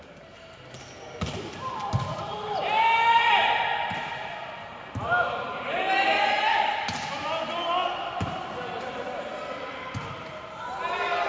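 Volleyball rally in a large hall: hands and forearms slap the ball several times, near one and a half seconds in, again just before six, and twice more late on, with players' long calls and shouts between the hits.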